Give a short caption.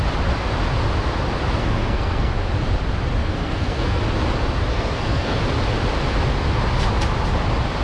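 Steady wind and road noise from a moving car, picked up by a car-mounted GoPro HERO 8 action camera. The low rumble of wind hitting the microphone is the strongest part.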